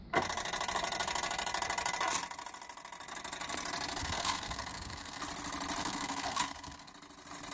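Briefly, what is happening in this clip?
Gamewell fire alarm call box and punch register working as an alarm is sent.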